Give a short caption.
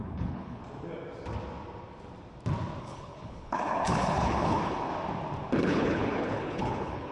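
Racquetball rally in an enclosed court.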